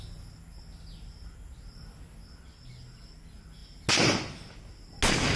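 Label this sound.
gunshot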